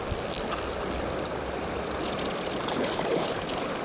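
Fast river current running, a steady rushing wash, with a few faint scattered clicks and knocks.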